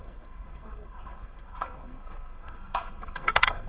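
Steady low rumble of an idling car heard from inside the cabin, with faint voices in the background. A quick cluster of clicks and knocks comes about three seconds in, as the camera is handled.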